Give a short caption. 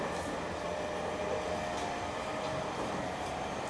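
Running sound of a JR 209 series 3100 train's GTO-VVVF inverter and MT73 traction motors, heard from inside the car.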